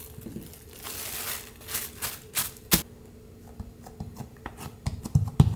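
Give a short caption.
A wooden rolling pin rolling bread dough flat on a silicone mat.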